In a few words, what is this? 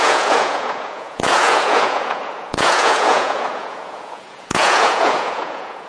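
gunshot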